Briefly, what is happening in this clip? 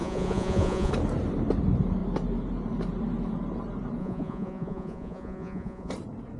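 A motor vehicle passing by.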